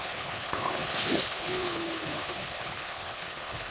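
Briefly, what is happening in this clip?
Broiler chicken, potato and banana-stem pieces sizzling in hot oil in an uncovered iron wok: a steady frying hiss.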